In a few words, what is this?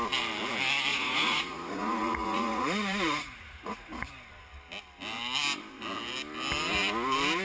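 dirt bike engine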